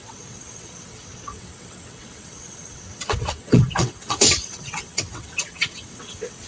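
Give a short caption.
A steady, high-pitched chorus of insects trilling on two pitches.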